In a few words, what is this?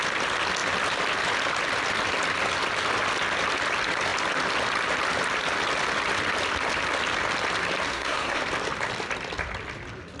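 audience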